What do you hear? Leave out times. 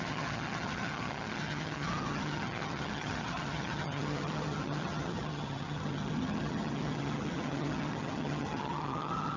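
Heavy emergency trucks' engines running, a steady low rumble that swells a few times.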